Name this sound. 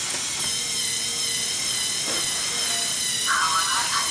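toy robot motor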